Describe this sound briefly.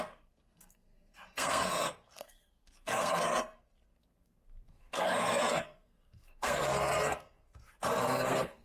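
Kenwood Triblade hand blender with a metal blade wand pulsed on and off in about nine short bursts, pureeing boiled red kidney beans into paste.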